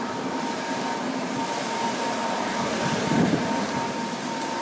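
Handling and rubbing noise from a handheld phone being carried while walking, over steady indoor hum with a faint steady whine. There is a brief bump about three and a half seconds in.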